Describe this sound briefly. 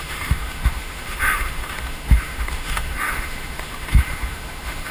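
Mountain bike ridden over a rough, stony track: a steady low rumble full of small jolts and knocks from the rocks.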